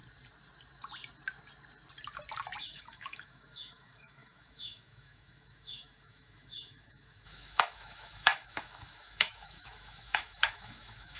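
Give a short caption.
Kitchen preparation sounds: sharp clinks on a glass bowl, including eggs tapped and cracked on its rim with a brief glassy ring.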